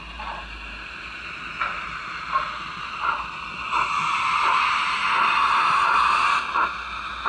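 OO gauge model steam locomotive and tender running past on the track: a steady mechanical whirr of motor and wheels that grows louder as it passes close, with short clicks repeating about every three quarters of a second.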